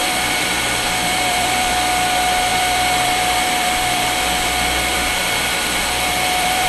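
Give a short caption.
TIG welding arc on stainless steel at about 73 amps, a steady hiss with a faint high whine, as a weave bead is run.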